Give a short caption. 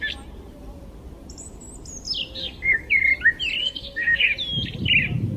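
Rainbow lorikeets chattering: bouts of shrill, rapid screeches and buzzy trills.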